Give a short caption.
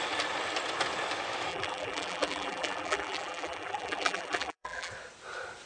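OO-gauge model trains running on a layout.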